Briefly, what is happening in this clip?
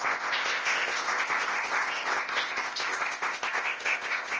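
A small audience applauding, many hands clapping at a steady level.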